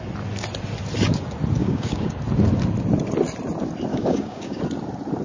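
Wind buffeting the camera microphone: an uneven, gusting low rumble, with faint muffled voices under it.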